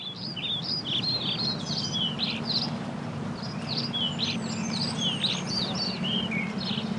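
Many small birds chirping at once, quick short overlapping chirps, over a steady low hum; the sound fades in at the start.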